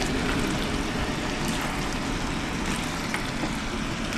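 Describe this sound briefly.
Ground meat and vegetable mixture sizzling steadily in a frying pan on a gas stove while it is stirred with a wooden spoon, with a few faint scrapes and taps.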